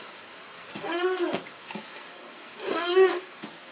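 A toddler's angry whining: two drawn-out cries, each rising and then falling in pitch, about two seconds apart.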